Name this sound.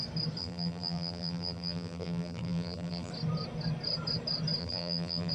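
cricket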